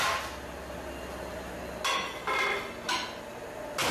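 Over-the-range microwave being loaded and set: a click, then three short beeps about half a second apart as the keypad is pressed, and a louder knock near the end.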